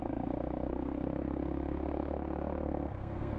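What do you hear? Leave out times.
Pitster Pro 190 FSE pit bike's single-cylinder four-stroke engine running steadily under way on the trail.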